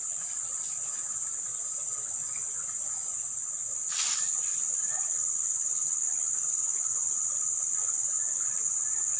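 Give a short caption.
Steady, high-pitched chorus of insects, unbroken throughout.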